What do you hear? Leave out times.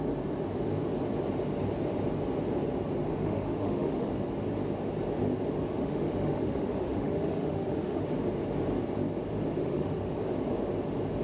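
Cabin noise of a de Havilland Canada Dash 8-100's twin turboprop engines and propellers: a steady drone with a low hum.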